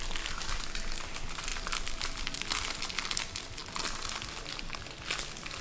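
A Heath toffee bar's wrapper crinkling and crackling in irregular bursts as gloved hands crush the candy inside it and shake the pieces out.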